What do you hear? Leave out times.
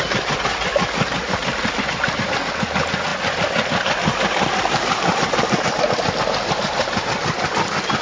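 Water splashing and rushing steadily through a small water wheel in a stream.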